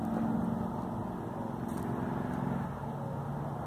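Low, steady rumble of a motor vehicle engine running, with its pitch shifting slightly about three seconds in.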